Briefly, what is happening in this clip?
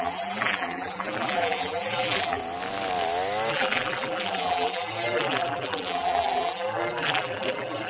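Alpina Star 55DP petrol brushcutter's two-stroke engine running at high revs.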